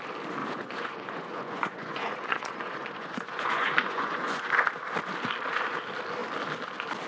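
Gravel bike rolling fast down a dirt trail: steady tyre and wind noise, with frequent small clicks and knocks from the bike over the bumps.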